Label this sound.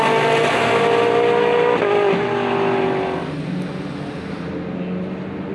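race car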